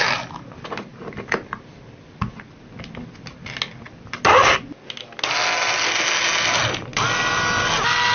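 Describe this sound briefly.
Small cordless electric screwdriver with its housing open.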